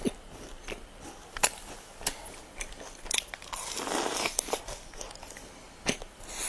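Close-up crunching of a peanut-studded crisp bar being bitten, chewed and snapped apart: sharp cracking crunches, with a louder, denser bite about three and a half seconds in.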